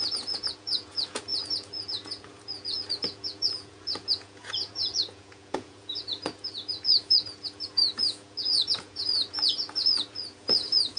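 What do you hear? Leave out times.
Domestic chicks peeping almost without a break, a fast run of high, downward-sliding peeps, with a few light taps among them over a faint steady hum.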